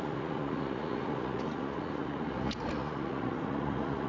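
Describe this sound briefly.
Steady engine and tyre noise of a car driving on a paved road, heard from inside the cabin, with a constant low drone.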